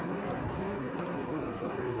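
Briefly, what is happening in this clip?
NSW 36 class steam locomotive 3642 hauling a passenger train along the line, a steady continuous running noise of the locomotive and carriages on the rails.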